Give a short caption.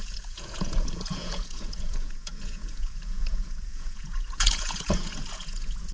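Water splashing and sloshing beside a small boat's hull as a speared Spanish mackerel thrashes at the surface and is hauled up alongside.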